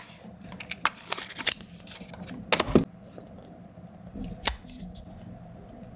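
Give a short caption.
Close handling of a small Wera compact screwdriver and its box: sharp clicks and snaps of hard plastic and metal bits as it is unboxed and its bits are taken from and put back into the handle, with rubbing between.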